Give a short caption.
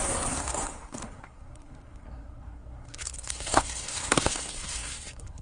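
Car tyre rolling over and crushing crunchy food.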